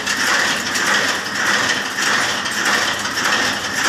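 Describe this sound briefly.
Fully automatic barbed wire making machine running, its gears and mechanism clattering steadily with an even, rapid beat.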